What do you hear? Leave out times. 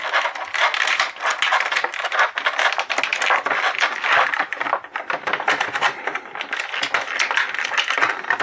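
Stiff clear plastic blister tray crinkling and crackling as it is flexed and twisted to free an action figure.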